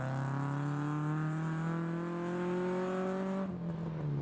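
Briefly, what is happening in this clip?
Hyundai Excel rally car engine at full throttle.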